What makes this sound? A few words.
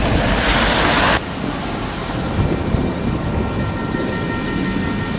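freight train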